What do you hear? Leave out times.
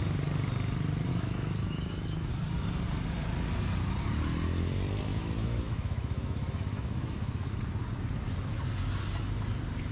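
Street traffic dominated by motorbike engines running close by.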